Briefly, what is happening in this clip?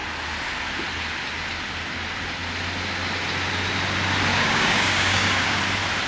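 Traffic noise from vehicles passing on an elevated viaduct overhead.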